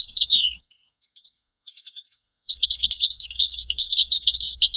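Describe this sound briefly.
European goldfinch singing.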